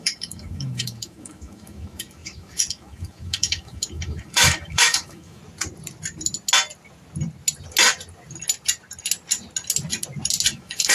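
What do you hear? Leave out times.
Metal hand tools clinking and knocking as a spark plug socket is fitted.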